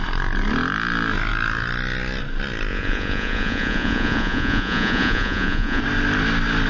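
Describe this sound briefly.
KTM dirt bike engine under way, the revs rising and falling over and over as the rider works the throttle, with a few sharp knocks from the bike over the rough ground.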